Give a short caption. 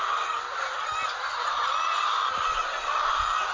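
A shed full of caged white laying hens clucking and calling all at once, a steady chorus of overlapping calls.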